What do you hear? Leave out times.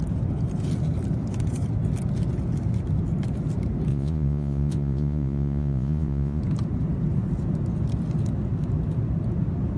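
Steady low rumble of a moving vehicle heard from inside, with scattered light clicks and crackles over it.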